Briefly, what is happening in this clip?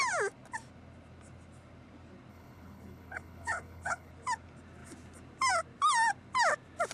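Samoyed puppy whimpering and whining in bouts of short, high-pitched, sliding cries with pauses between them.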